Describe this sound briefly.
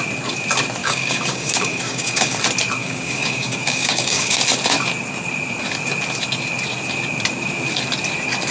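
Raccoon cubs crunching and tearing plant leaves and stems in potted foliage: scattered faint crackles and snaps.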